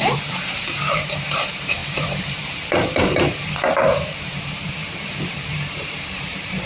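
Chopped onions sizzling in hot oil in a frying pan while a spatula stirs and scrapes them, with a few sharp scrapes against the pan about two and a half to three and a half seconds in. After that only the steady sizzle goes on.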